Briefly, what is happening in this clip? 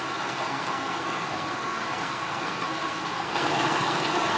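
A thin stream of water pouring and splashing into a large pot of steaming broth.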